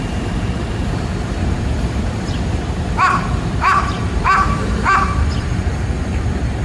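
A crow cawing four times in quick succession, the calls evenly spaced a little over half a second apart, midway through.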